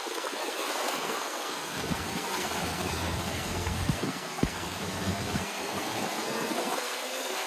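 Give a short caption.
Waves washing onto the stones of a windswept reservoir shore, with wind gusting against the microphone in irregular low rumbles.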